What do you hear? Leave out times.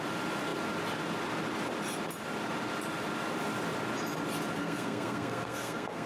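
Steady loud machine hum and hiss with a thin high whine in it, and a few scattered sharp knocks of a cleaver blade striking a bamboo cutting board while snow peas are chopped.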